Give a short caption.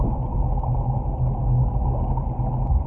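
Underwater sound in an aquarium touch tank, picked up by a GoPro submerged in its waterproof housing: a steady, muffled rumble with a constant hum running through it.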